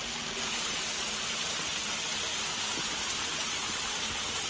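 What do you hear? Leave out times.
Fountain water jets spraying steadily from rows of nozzles in both walls of a brick passage and splashing onto the ground: an even, unbroken hiss of spray.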